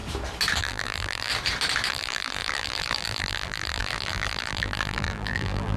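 Aerosol spray-paint can being shaken, its mixing ball rattling in a fast run of clacks for about five seconds, the usual mixing before a coat of paint.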